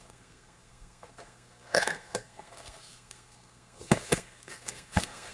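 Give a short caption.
Rustling and handling of paper and cardboard from an opened subscription box.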